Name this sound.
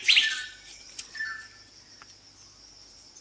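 birds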